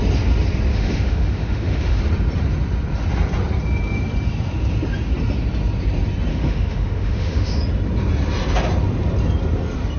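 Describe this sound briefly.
Covered hopper cars of a Union Pacific manifest freight train rolling past close by: a steady rumble of steel wheels on the rails, with a couple of knocks and faint thin wheel squeals.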